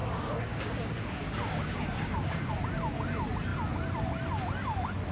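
Emergency vehicle siren in a fast yelp, its pitch sweeping up and down about three times a second, strongest through the second half, over a steady low rumble.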